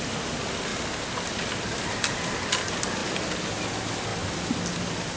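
A steady outdoor hiss with a few light snaps and rustles as leaves are picked by hand from leafy garden plants.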